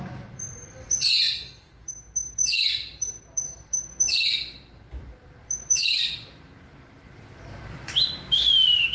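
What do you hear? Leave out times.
White-rumped shama singing: a few sharp clicks.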